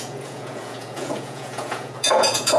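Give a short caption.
Wire whisk beating a thick egg-yolk and shredded-cheese batter in a glass mixing bowl.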